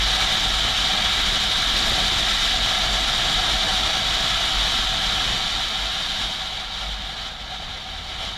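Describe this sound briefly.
Motorcycle riding at highway speed, heard from a camera mounted on the bike: a loud, steady rush of wind over the microphone with the engine running underneath.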